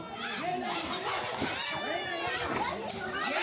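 A crowd of people shouting and screaming over one another, with many high-pitched voices, during a street brawl.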